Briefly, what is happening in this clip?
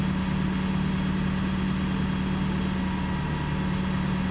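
Engine powering a truck-mounted hydraulic crane, running steadily with a strong low hum and a faint whine above it, the note wavering slightly a few times while the crane hoists the rear of a car by its trunk latch.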